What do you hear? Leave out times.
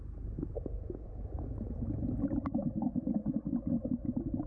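Sound heard underwater: scattered clicks and water movement.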